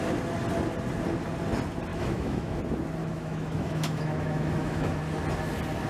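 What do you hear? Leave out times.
Vintage heritage tram running along its rails, heard on board from the front platform: a steady rumble of wheels on track, with a few sharp clicks.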